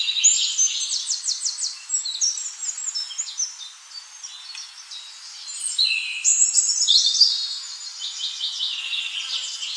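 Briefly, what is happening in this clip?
Bird singing.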